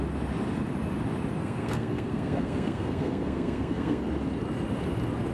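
Kawasaki R160B subway train standing at an elevated platform, giving a steady rumbling noise. A sharp click comes about two seconds in as its doors open.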